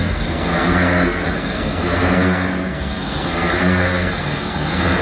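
Motorcycles revving as they ride loops inside a steel-mesh globe-of-death cage, their engine note swelling and falling about every second and a half as they circle.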